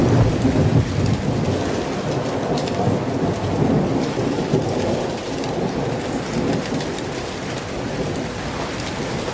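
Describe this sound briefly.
Thunderstorm: steady heavy rain with thunder rumbling and rolling.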